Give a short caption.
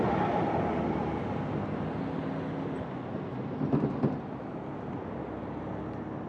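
A freight train of loaded autoracks and other cars rolling over the rails.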